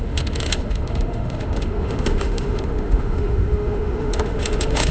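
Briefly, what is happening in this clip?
Electric scooter on the move.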